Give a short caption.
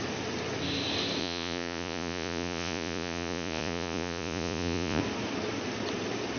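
Thick chilli and soy gravy sizzling steadily in a pan as fried chicken lollipops are turned in it with a wooden spatula.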